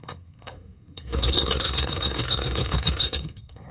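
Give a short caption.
Double E 561 RC excavator's electric gear motors: a few light clicks.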